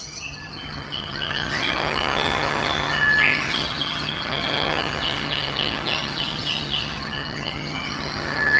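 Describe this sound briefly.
Birdsong ambience: several birds chirping and whistling, with a few loud rising whistles, over a steady hiss.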